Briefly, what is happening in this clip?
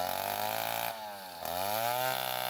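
Two-stroke Stihl chainsaw revving up and dropping back many times as it cuts through felled wood.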